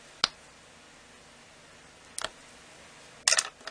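Sharp clicks and taps of small hand tools being handled on the work table: a single click about half a second in, another about halfway through, and a quick cluster of clicks near the end.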